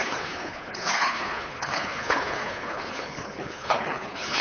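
Ice hockey play: skate blades scraping and carving on the ice, with several sharp clacks of sticks and puck.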